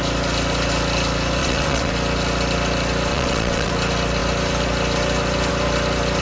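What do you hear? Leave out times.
DR K28 Pro log splitter's small gas engine running steadily.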